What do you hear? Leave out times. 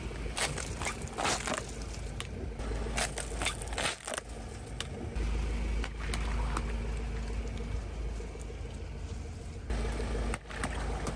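Car tyre rolling slowly over plastic bags of gel water beads on asphalt, crushing them in several bursts of crackling and popping, over the low running of the car's engine.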